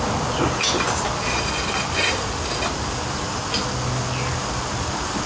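A few light metallic clinks and taps, scattered over several seconds, as a steel pivot rod is handled and fitted into the crane's mounting bracket.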